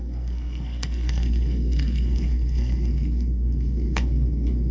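Brass OO gauge GWR 8750 pannier tank model locomotive running on a steel-alloy test track: a low, steady running rumble with a few sharp clicks. It runs with a stutter, which the owner is positive comes from the old, dirty track.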